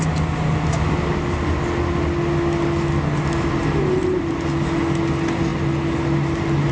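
Cabin noise aboard an Airbus A319 taxiing on the ground: a steady low hum from its CFM56 engines at idle, with a few light ticks and rattles.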